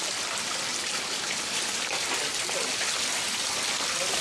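Canal water running and trickling, a steady even hiss, with two sharp clicks about a second and a half and two seconds in.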